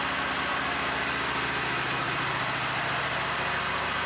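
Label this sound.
motorcycle engine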